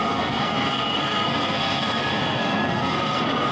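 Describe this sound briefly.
MiG-23's single turbojet engine running at taxi power, a steady jet rush with a high, constant turbine whine.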